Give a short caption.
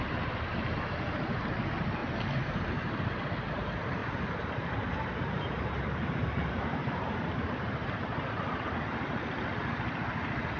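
Piaggio MP3 300 hpe three-wheeled scooter's single-cylinder four-stroke engine idling steadily.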